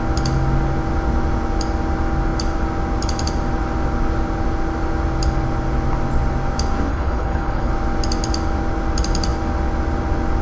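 Computer mouse clicking: a scattering of single clicks and quick double-clicks over a faint steady electrical hum.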